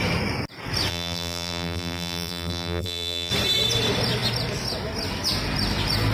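Birds chirping faintly: a busy run of short, high, quick chirps that begins about half a second in, with a brief steadier high call around the middle.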